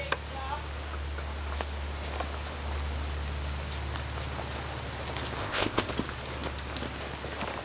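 Rain falling: a steady hiss with scattered patter, over a steady low hum.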